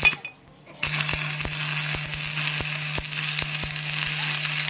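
Stick (arc) welding on a truck driveshaft flange: a few short clicks as the electrode is struck, then from about a second in the arc burns with a steady loud crackling hiss over a low hum.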